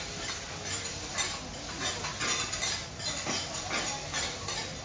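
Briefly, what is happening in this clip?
Food sizzling on a teppanyaki griddle while metal spatulas scrape and clink against the hot steel plate in many short, irregular strokes.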